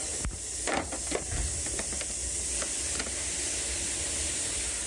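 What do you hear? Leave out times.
Scattered clicks and knocks of a 2019 Toyota Land Cruiser's plastic rear bumper trim and clips being pried and pulled loose by hand.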